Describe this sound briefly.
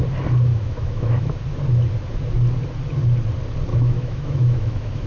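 Low, even rumble from a kayak moving over choppy water, heard through an action camera, with wind and water against the hull.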